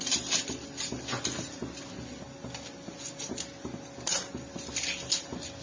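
A lemon being squeezed by hand over spiced raw chicken in a steel bowl: a scatter of faint, irregular clicks and crackles, one a little sharper about two-thirds of the way in. A faint steady hum runs underneath.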